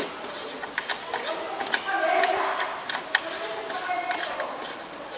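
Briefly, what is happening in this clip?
Sharp clicks and light knocks of hand work on a shower cabin's panel and fittings.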